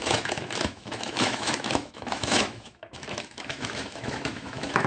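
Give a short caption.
Brown paper mailer being torn open and crinkled by hand.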